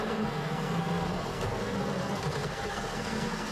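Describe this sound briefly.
Cordless drill running steadily under load, driving a bi-metal hole saw through the sheet-steel back of an electrical panel enclosure.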